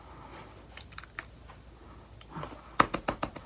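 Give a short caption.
Hands tapping and slapping against each other and the chest while signing in sign language.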